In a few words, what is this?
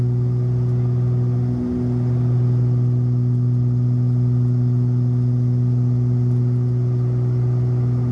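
airplane engine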